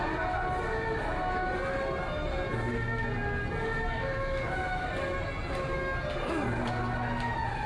Buddhist Temple, Luzhou - Traditional temple Festival
The crowd, Standing in the square in front of the temple, Traditional temple Festival, Binaural recordings, Sony PCM D50 + Soundman OKM II
New Taipei City, Taiwan, 22 October 2013, ~18:00